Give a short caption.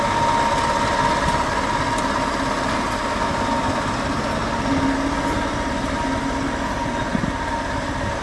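Class 73 electro-diesel locomotive running on its diesel engine.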